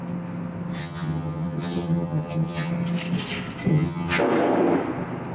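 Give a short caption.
Hydraulic punching press on a highway guardrail roll-forming line at work, punching galvanized steel strip.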